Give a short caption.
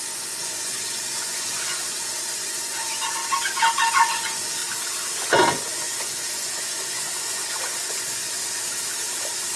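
Kitchen faucet running steadily into a stainless steel sink as a glass baking dish is rinsed under it, with a few clinks and knocks of the dish.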